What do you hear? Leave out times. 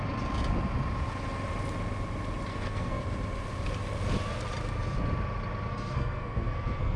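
Massey Ferguson 4707's three-cylinder diesel engine running steadily under load while pulling a two-furrow reversible plough, with a thin steady high whine over the low rumble. Scattered knocks and clatter come from the plough working through the soil.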